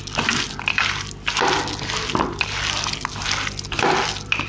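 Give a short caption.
A hand squishing raw peanuts through a thick, wet spice paste in a plate, with irregular sharp clicks of peanuts knocking against the plate.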